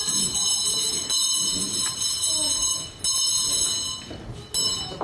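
A shrill ringing made of several steady high tones, which breaks off about three seconds in, starts again for about a second, and sounds once more briefly near the end.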